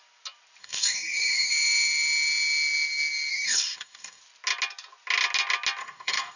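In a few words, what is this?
electric motor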